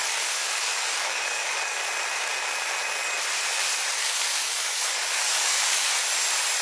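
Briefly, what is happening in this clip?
Ingersoll Rand rotary screw air compressor running with a steady hiss of air and machine noise. It runs normally, though it falls short of pressure when it unloads; the owner suspects the inlet valve, as oil is blowing back into the inlet.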